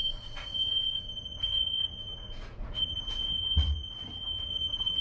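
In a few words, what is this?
brazing torch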